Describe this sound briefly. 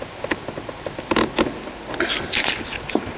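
Handling noise: scattered light taps and clicks.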